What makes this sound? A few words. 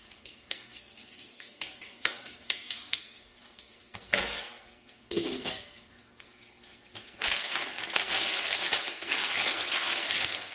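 plastic bag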